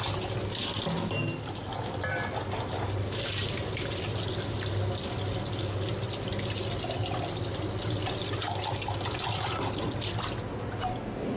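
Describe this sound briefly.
Water running from a tap into a sink.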